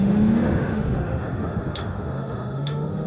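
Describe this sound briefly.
Wind rumbling on the microphone, with a motor vehicle's engine running in the distance.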